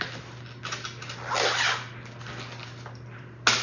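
Things being handled on a table: a few light clicks, a rustling slide of fabric or paper about one and a half seconds in, and a sharp knock near the end as something is set down. A steady low hum runs underneath.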